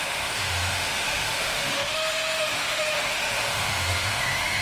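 Milwaukee battery-powered chainsaw cutting through a log, its motor whine and chain running steadily under load with the pitch wavering slightly as the bar bites into the wood.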